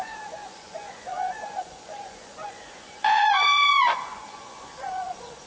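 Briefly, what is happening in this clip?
Common cranes trumpeting.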